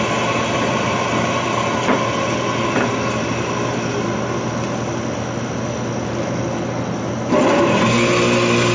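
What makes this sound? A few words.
juicer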